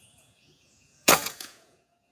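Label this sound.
air rifle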